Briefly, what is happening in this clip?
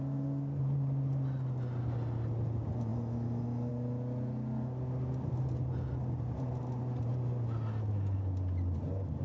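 Simca 1000 Rallye's rear-mounted four-cylinder engine heard from inside the cabin, driven hard through the gears. Its pitch climbs and falls with the revs.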